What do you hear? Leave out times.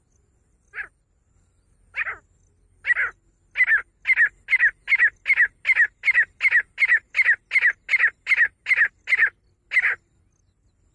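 Female grey francolin calling.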